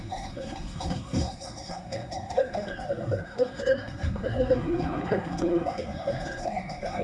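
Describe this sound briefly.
Bells on a flock of grazing goats clinking and jangling throughout.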